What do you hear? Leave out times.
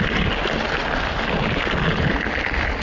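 Wind rushing over the microphone of a camera on a moving bicycle, with tyre and road rumble and small rattles from the bike.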